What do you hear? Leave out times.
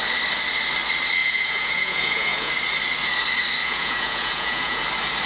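Diamond wire saw cutting copper melting-furnace residue: a steady, high-pitched whine over a hiss.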